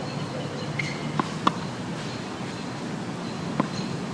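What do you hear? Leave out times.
Tennis ball struck by a racket and bouncing on a hard court: a few sharp, short pops.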